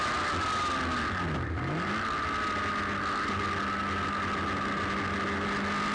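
Suzuki Hayabusa inline-four motorcycle engine in a race car, heard onboard at high revs on track. Its note dips briefly about a second or two in, then climbs back and holds steady.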